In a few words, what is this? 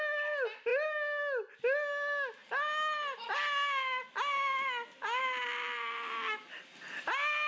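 voice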